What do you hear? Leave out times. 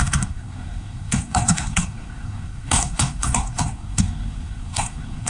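Computer keyboard being typed on: quick runs of keystrokes in irregular bursts with short pauses between words, over a faint steady low hum.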